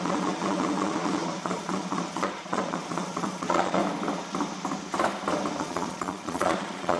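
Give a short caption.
Classic Triumph twin engine running lumpily at tickover while the throttle is blipped several times. It stumbles and hesitates before picking up on the blips, which the mechanic puts down to the carburettors being out of adjustment: the twin slides not lifting together, or a weak needle setting.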